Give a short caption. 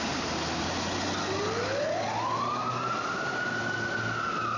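The engine of a Freightliner FL50 rescue/medical truck runs as it pulls away.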